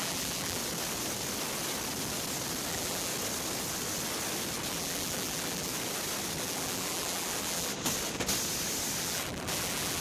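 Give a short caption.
Heavy wind buffeting the microphone at riding speed, gusting in short bursts.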